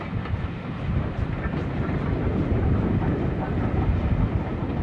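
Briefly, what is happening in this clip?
Steam-hauled passenger train running past, the coaches' wheels rumbling and clattering on the rails.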